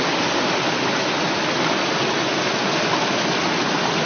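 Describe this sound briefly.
Steady rush of flowing river water.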